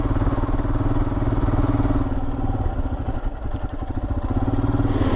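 Royal Enfield Himalayan's 411 cc single-cylinder engine running steadily under way, a beat of firing pulses under a low engine note. The note eases off about halfway through and picks up again near the end.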